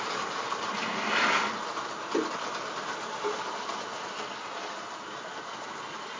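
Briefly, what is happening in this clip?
Model railway trains running on the layout: the steady whirr of small electric locomotive motors and wheels on the track.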